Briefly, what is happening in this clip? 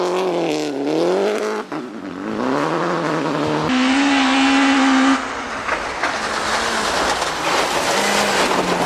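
Rally cars driven hard on a gravel forest stage, one after another.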